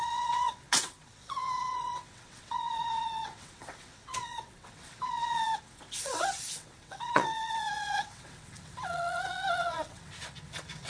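Maltese dog whining: a string of about eight short, high-pitched whines, each under a second long. There is a brief hiss about six and a half seconds in.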